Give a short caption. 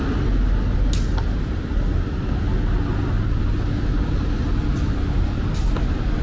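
Street ambience of road traffic: a steady low hum of vehicles.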